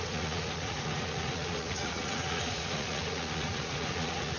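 Sukiyaki simmering at a rolling boil in an iron pot on a gas stove: a steady bubbling with a low rumble.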